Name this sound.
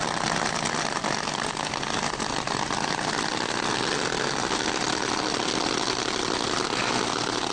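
dragster engine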